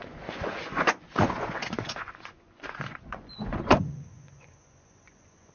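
Pickup truck door handled and opened, with rustling and knocks, then shut with a loud thunk about three and a half seconds in. After that a faint steady high hiss and one sharp click near the end.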